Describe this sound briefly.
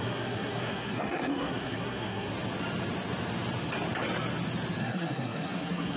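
Metal clanks and knocks from a steel shipping container's door handles and locking bars being worked as its doors are opened.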